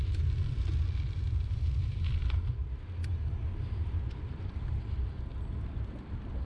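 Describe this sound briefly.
Wind buffeting the microphone of a bicycle-mounted camera over the steady rumble of bicycle tyres rolling along an asphalt towpath, with an occasional click from the bike.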